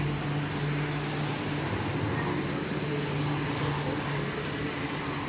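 Rubber-tyred medium-capacity metro train of the Wenhu line running beside the platform, a steady hum from its electric drive and tyres over a rushing noise.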